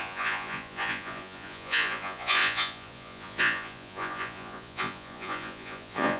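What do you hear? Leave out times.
Light metallic clinks and rattles as a bolt is turned by hand into the corner of a sheet-metal machine stand, the steel parts knocking together.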